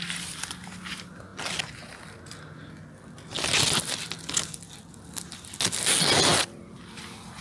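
Rustling and crunching of courgette leaves and stems and dry straw mulch as they are pushed through by hand, with two louder rustling bursts, about three and a half seconds in and again near five and a half to six and a half seconds in.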